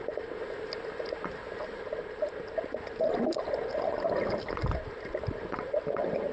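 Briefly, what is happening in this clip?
Underwater ambience recorded with the camera submerged.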